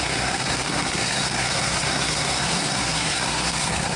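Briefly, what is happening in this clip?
Small engine of a portable mini backhoe running steadily under hydraulic load while its control levers work the boom and bucket to dig a trench.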